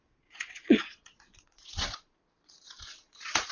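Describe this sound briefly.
Cotton saree cloth rustling and clear plastic saree packets crinkling as they are handled, in short separate bursts.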